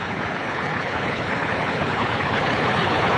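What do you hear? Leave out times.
Small waterfall pouring over rocks into a stream pool: a steady, loud rush of water.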